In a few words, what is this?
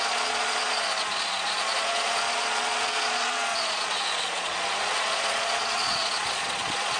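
angle grinder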